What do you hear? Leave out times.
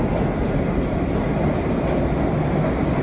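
New York City subway train running past on a track near the platform, a continuous rumble of wheels on rail.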